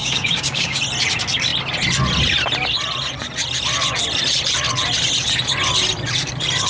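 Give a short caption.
A crowd of small caged birds, budgerigars among them, chirping and chattering without a break, with a steady low hum underneath.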